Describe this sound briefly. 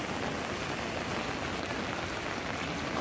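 Heavy rain falling steadily: an even hiss of rain on grass and surroundings, with a few single drops ticking.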